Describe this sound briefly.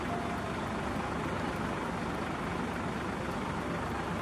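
Large diesel bus engines idling, a steady noise without change.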